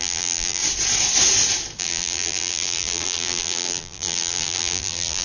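Thin clear plastic bag crinkling and rustling in the hands, breaking off briefly twice.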